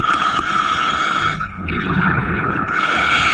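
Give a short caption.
A scuba diver breathing through a regulator underwater.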